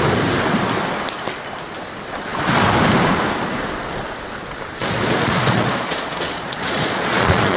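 Small waves breaking on a pebble beach, the surf swelling and falling back three times, with scattered sharp clicks over the wash.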